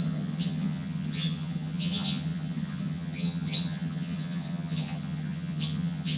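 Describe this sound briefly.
Olive-backed sunbird chirping and twittering in rapid, high, thin notes, over a steady low hum.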